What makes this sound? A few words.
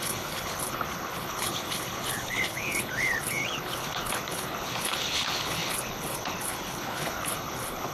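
chirping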